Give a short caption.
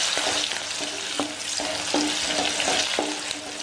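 Sliced onions sizzling in hot oil in a kadai, stirred with a wooden spatula. A steady frying hiss runs throughout, with many small crackles and spatula scrapes against the pan.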